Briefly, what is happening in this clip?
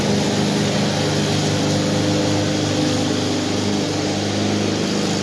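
Honda walk-behind rotary lawn mower's small four-stroke engine running steadily while cutting grass.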